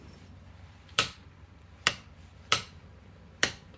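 A series of sharp, short clicks, five in all, at uneven gaps of about a second.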